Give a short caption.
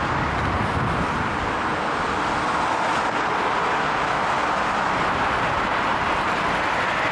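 Steady city road traffic, with cars passing in slow swells.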